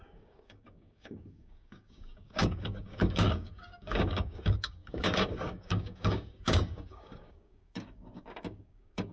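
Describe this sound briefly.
Plastic refrigerator panels and trim being handled.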